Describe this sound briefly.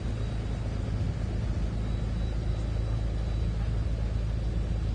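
Boat engine running steadily under way, a continuous low rumble mixed with wind and water noise, with a faint steady high whine over it.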